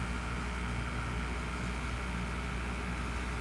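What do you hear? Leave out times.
Steady low mechanical hum with an even hiss over it, from running aquarium equipment.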